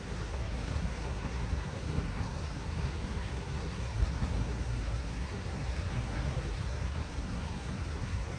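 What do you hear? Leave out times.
Steady rush of splashing water from a large public fountain, over a low rumble of city traffic.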